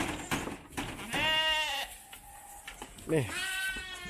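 A young Texel lamb bleats once, a high-pitched call lasting about half a second, after a few light knocks near the start.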